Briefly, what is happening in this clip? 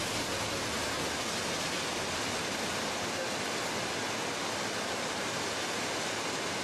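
Steady rushing of a river below a bridge, an even hiss of flowing water.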